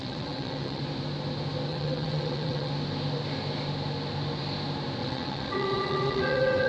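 Elevated metro train running, heard from inside at the front: steady rail and motor noise with a low hum. About five and a half seconds in it gets louder and a few held tones at stepping, rising pitches sound over it.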